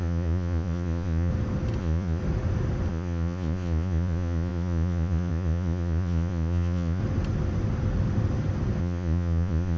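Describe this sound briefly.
Steady, unbroken rumble of a Boeing 787-9 in flight, engine and airflow noise as heard inside the passenger cabin.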